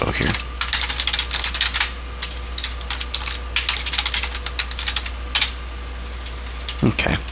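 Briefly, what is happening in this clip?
Typing on a computer keyboard: quick runs of key clicks as a new password is entered and retyped at a Linux terminal prompt.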